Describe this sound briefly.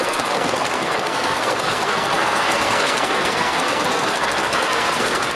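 Small-gauge railway train running along the track: a steady, rapid clatter from the locomotive and its wheels on the rails, heard from aboard.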